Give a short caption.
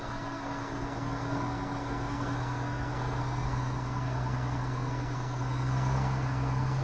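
Detroit diesel engine of a Freightliner semi running under way, heard from inside the cab.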